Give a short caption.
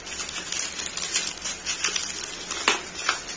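Clear plastic wrap on a small boxed screwdriver set being handled and peeled open by hand: a run of light crinkling and crackling.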